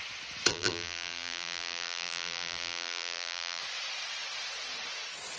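Goat liver, onions and fat frying in oil in a metal kadai: a steady sizzle, with two sharp clicks of a metal spatula against the pan about half a second in.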